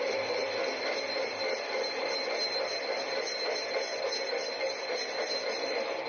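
Sieg SC4 metal lathe turning a cast-iron model flywheel while the tool takes a cut, a steady hissing cutting noise with a thin high whine over the running machine. The cutting noise drops away near the end.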